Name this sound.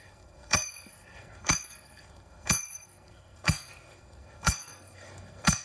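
sledgehammer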